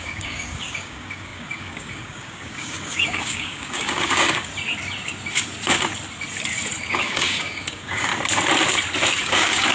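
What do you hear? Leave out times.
Intermittent rustling and handling noise in three bouts.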